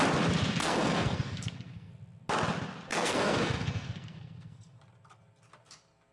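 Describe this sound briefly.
Springfield Armory XDm 9mm pistol firing four shots in two quick pairs.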